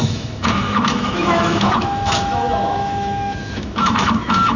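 Hitachi automatic passbook printer working: clusters of mechanical clicks and whirring from its feed and print mechanism, with a steady held tone lasting over a second about two seconds in.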